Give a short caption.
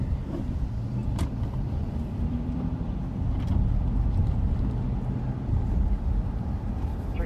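Car engine and road noise heard from inside a moving patrol car.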